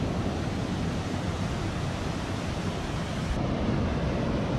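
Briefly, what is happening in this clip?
Steady rush of a small waterfall and a stream spilling over boulders.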